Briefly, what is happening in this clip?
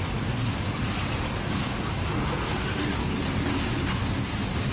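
Freight train of loaded tank cars rolling past at a grade crossing: a steady rumble of steel wheels with clicking over the rail joints.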